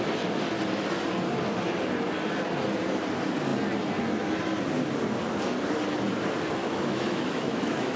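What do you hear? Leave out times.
A field of winged sprint cars' 410 cubic inch methanol V8 engines lapping a dirt oval. They make a loud, continuous drone whose pitch rises and falls as the cars pass and go round the turns.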